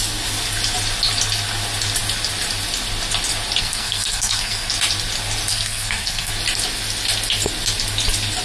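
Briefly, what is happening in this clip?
Pakoras deep-frying in a pan of hot oil: a steady sizzle full of small crackles and pops, over a low steady hum.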